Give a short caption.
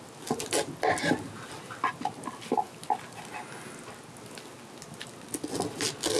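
Cooking and handling sounds.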